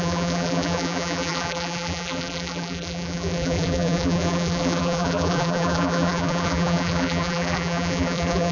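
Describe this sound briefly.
Black Sea surf breaking on the shore.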